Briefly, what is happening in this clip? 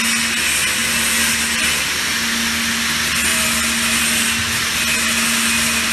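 Steady hiss.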